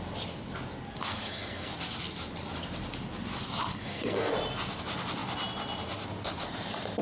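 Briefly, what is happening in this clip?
Desiccated coconut rubbing and sliding in a metal baking tray as it is spread and shaken level, with four sharp knocks of the tray against the wooden table.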